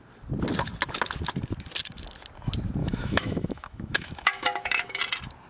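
Casio fx-7700GE plastic graphing calculator thrown down onto asphalt: a series of sharp clacks and knocks, the loudest about three and a half seconds in.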